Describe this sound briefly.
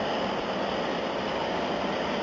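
Honor Seiki vertical turning lathe running under a cut, its table spinning the workpiece against the tool: a loud, steady machining noise with several constant tones over it, unchanging throughout.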